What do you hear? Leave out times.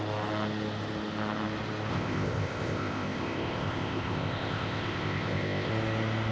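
Propeller airplane engines running at an airstrip.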